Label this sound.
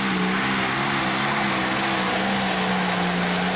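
tractor engine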